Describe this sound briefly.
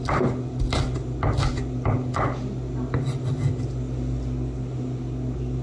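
Chef's knife chopping red chilies on a thick round wooden chopping block.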